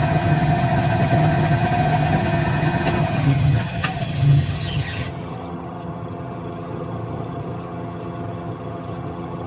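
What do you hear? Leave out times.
Metal lathe running with the chuck spinning, a steady mechanical whine with a high hiss.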